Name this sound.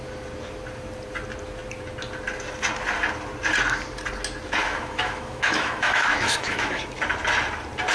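pliers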